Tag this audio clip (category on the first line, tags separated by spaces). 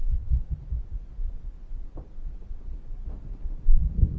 Sound effects > Animals
2025 breath breathing cat elderly female FR-AV2 NT5 Rode sleeping tascam up-close